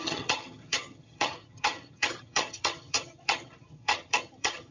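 Hand hammer striking steel on a truck's chassis rail: about fourteen sharp metallic blows at roughly two to three a second, each with a short ring.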